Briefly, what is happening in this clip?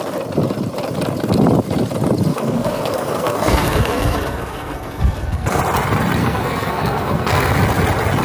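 Small electric drive motor of a radio-controlled model car whirring as it drives, with its tyres rolling over dirt and gravel. The sound changes abruptly several times where shots are cut together.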